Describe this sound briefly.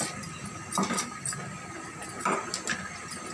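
Scattered sharp clinks and knocks of a utensil against an aluminium cooking pot on the stove.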